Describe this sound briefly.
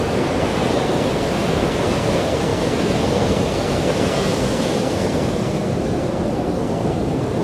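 Sea surf breaking and washing up a sand beach: a steady rushing wash.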